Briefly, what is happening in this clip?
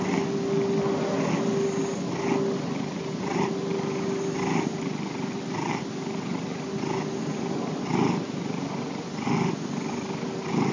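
Domestic cat purring softly and steadily.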